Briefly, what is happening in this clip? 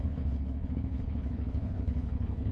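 Aprilia Shiver 900's V-twin engine running at a steady, unchanging pitch while the motorcycle cruises.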